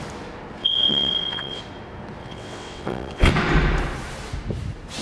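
A door swinging shut with a heavy thump about three seconds in, preceded about half a second in by a short, high, steady tone that fades out.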